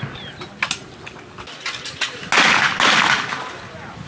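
Two shotgun shots about half a second apart, a double fired at a clay target, each ringing out briefly. A few fainter sharp cracks come about a second in.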